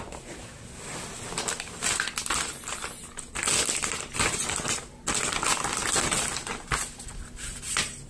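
Clear plastic bag crinkling as hands handle it and pull printed manuals out of it. It comes in irregular bursts, loudest about three and a half seconds in and again a second or two later, with a last sharp crackle near the end.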